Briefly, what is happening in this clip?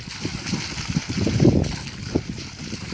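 Water gushing out of the outlet pipe of a compressor-driven air-lift borewell and splashing onto bare soil, coming in an uneven, surging rush.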